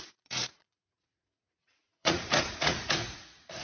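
Cordless Porter-Cable impact driver with a 10 mm socket hammering in short clattering bursts as it spins out the wheel's dust-shield bolts. Two quick bursts, then silence for over a second, then several more bursts close together.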